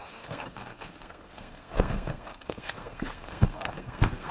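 Scattered knocks and crackles of roofing felt being handled on a hut roof, with a few sharper knocks about two seconds in and again near the end.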